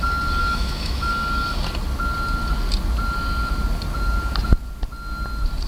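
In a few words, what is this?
backup alarm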